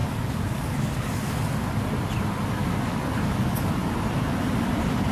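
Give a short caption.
Steady low outdoor rumble of background noise, with a few faint high ticks scattered through it.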